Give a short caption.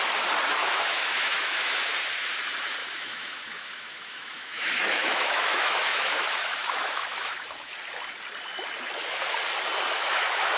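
Sea waves washing onto a shore in three slow swells, each rising and falling away, with faint ringing wind chime tones lingering.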